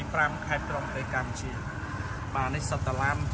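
A vehicle engine idling steadily, a low even rumble under a man's talk.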